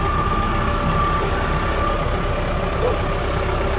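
Kubota M4 tractor's diesel engine running steadily as the tractor drives, with a steady whine over the low engine rumble.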